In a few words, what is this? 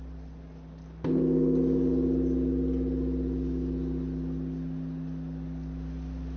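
gong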